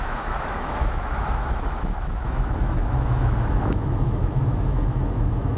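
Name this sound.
car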